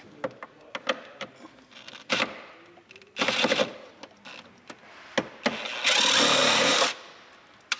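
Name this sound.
power screwdriver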